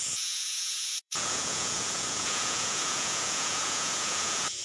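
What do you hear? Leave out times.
Pressure cooker whistling: steam blasts out from under the weight valve in a loud, steady hiss, the sign that the cooker is up to pressure.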